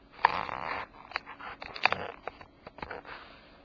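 Handling noise from an opened metal power-supply case held in the hand: a few light clicks and knocks. There are two short rushes of noise, one about half a second in and one about two seconds in.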